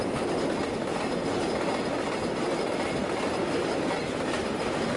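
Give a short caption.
Freight train of railway tank wagons rolling past, a steady rumble of steel wheels on rail with clickety-clack over the rail joints.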